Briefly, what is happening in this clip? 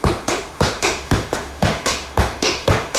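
Soccer ball being juggled with the feet and knees.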